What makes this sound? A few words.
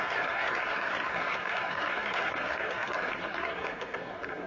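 crowd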